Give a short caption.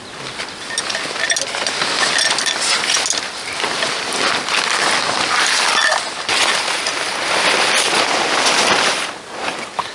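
Camping tent being taken down and packed: nylon tent fabric rustling and swishing as it is handled and folded, with metal tent pegs clinking now and then.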